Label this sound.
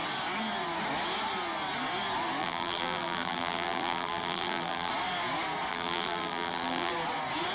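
motorcycle engine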